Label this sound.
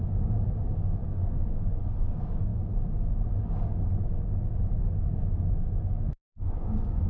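car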